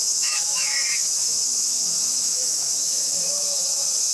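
Steady, high-pitched insect buzzing, with brief snatches of television speech near the start.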